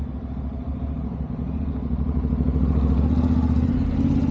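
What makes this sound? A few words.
motorcycle engine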